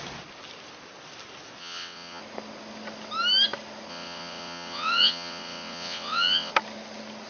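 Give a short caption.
Long-tailed macaques calling.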